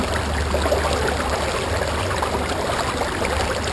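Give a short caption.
Water gurgling and rushing steadily along the hull of a Pelican Catch 120 kayak as it runs under its 24 lb thrust Minn Kota electric trolling motor, with a steady low hum underneath.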